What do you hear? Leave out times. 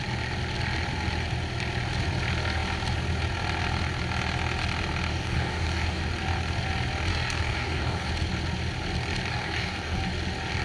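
Cessna 182H's six-cylinder Continental O-470 engine and propeller running steadily at idle, picked up by a microphone on the outside of the airframe.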